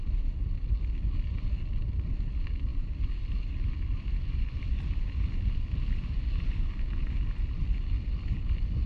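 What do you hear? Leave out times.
Steady wind noise on the microphone of a mountain bike rider's camera, mixed with the road noise of the bike rolling over a gravel road.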